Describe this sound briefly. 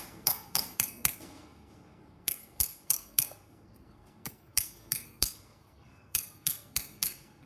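Small hammer tapping a hoof-trimming blade held against a donkey's hoof, paring the hoof wall with the hoof left standing on the ground. The taps come as sharp clicks in quick runs of about four to seven, with short pauses between runs.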